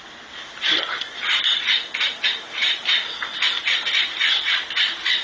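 Quick, irregular metallic clicks and scrapes, several a second, from hands working on the metal parts of a rotator mounting stand. They start about a second in.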